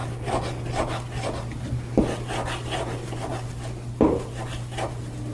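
Oil pigment stick rubbed over wet paint on a rigid Encausticbord panel in short, repeated scraping strokes, about two a second. Two sharp knocks come through, a little before the middle and again near the end, the second the louder.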